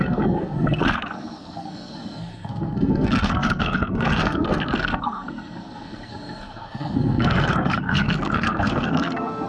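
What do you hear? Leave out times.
Scuba diver's regulator underwater.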